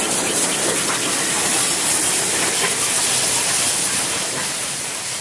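GWR Manor-class steam locomotive 7828 Odney Manor and its train running away into the distance, with a hiss of steam, the sound fading steadily towards the end.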